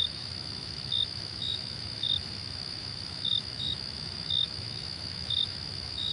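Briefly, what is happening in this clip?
Crickets chirping.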